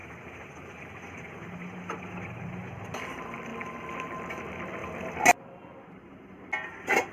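Fish curry simmering in a steel pan over a gas burner: a steady hiss of flame and cooking. A sharp clack comes about five seconds in, after which it is quieter, with a couple of short clatters near the end.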